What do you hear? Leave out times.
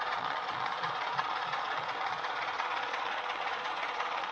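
Factory sound decoder in a Roco H0 model of the ČSD T752 diesel locomotive playing a steady diesel engine running sound through its small speaker as the model runs along the track.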